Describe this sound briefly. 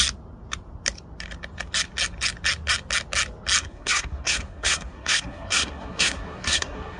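Hand ratchet clicking in steady strokes, driving a self-tapping bolt into the replacement blower motor's mounting flange.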